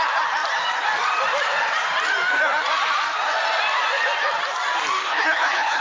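An audience laughing, many voices overlapping steadily.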